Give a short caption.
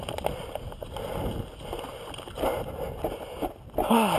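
Wind rushing over the microphone together with tyre rumble from a mountain bike running fast down a dirt trail.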